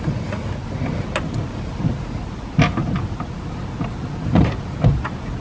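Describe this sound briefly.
Scattered plastic clicks and knocks as a car-audio speaker is handled and pressed into a plastic adapter ring in a car door.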